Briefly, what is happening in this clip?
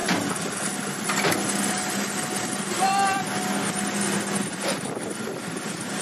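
An engine running steadily, with men's shouted calls over it now and then.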